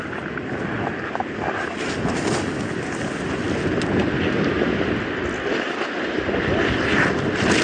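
Downhill race skis hissing and scraping over hard, icy snow at high speed, with wind rush; it grows louder near the end.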